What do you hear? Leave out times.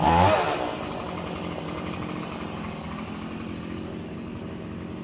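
Stihl two-stroke chainsaw running again after 20 years unused.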